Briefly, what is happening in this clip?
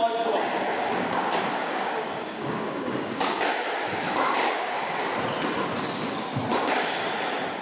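Squash being played on a wooden court: repeated sharp knocks of the ball off rackets and walls, with short high squeaks of shoes on the floor.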